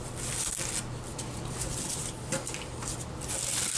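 Fingers picking and rubbing dry, papery outer skin and dead leaf off amaryllis bulbs in a pot of soil: soft rustling with a couple of brief clicks, growing louder near the end.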